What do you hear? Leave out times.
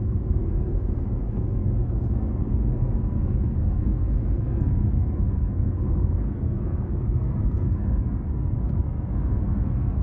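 Steady low rumble of a moving vehicle.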